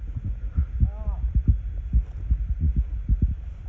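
Irregular low thumping and rumble on the microphone, with a brief voice sound a little over a second in.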